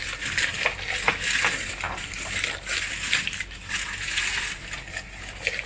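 Crumpled newspaper crinkling and rustling as it is pulled out of a glazed ceramic jar, where it was stuffed as padding for travel, with many small irregular crackles.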